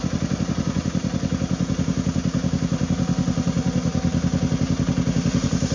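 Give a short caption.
A motorcycle engine running steadily, its firing pulses even and unbroken.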